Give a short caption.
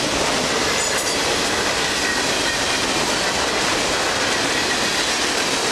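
Long container and mixed freight train rolling steadily past, its steel wheels clicking over the rail joints.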